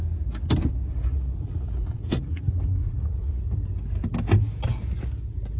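Low, steady rumble of a Toyota's engine heard from inside the cabin, with a few sharp knocks and clicks in the car; the loudest knock comes about four and a half seconds in.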